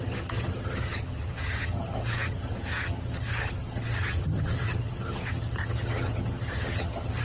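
A bristle grooming brush stroked repeatedly through a cat's fur, short scratchy strokes about twice a second. A steady low hum runs underneath.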